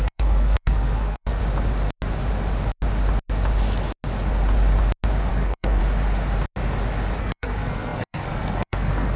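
A steady low rumble of background noise, cut by brief silent gaps more than once a second.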